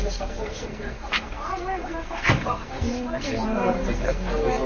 Near the cinema, there's a food truck with a long waiting line : this could be a good presage for good food ! Indian people prepair indian wrap food. Into the line, I'm waiting to buy my meal. Some persons speak about the good food, some other the next film upcoming. It's a classical ambience of the Tours city, outside from the touristic places.
Tours, France